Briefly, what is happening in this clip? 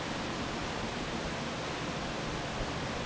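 Steady rushing drone of many water-damage air movers and dehumidifiers running together to dry a flooded floor.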